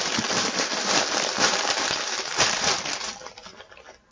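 Plastic yarn packaging being crinkled by hand: a dense, crackly rustle that dies away in the last second.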